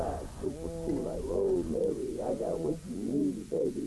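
A soloed male vocal track from a hip-hop mix playing back faintly on its own, without the beat, with held syllables that rise and fall in pitch.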